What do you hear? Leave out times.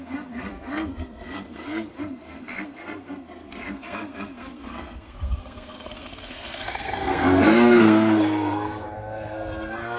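The O.S. GT33 single-cylinder two-stroke petrol engine of a radio-controlled Extra 330 aerobatic plane, its pitch wavering up and down in quick swells through 3D manoeuvres.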